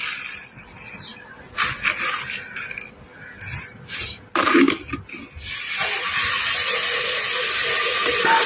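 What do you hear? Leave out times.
A spoon clinking against a stainless steel bowl as spoonfuls of granulated sugar are tipped in: a series of separate sharp taps and rattles.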